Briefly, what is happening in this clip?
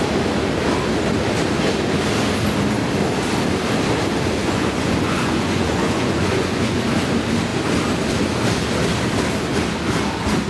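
Freight train's tank cars and covered hopper cars rolling past.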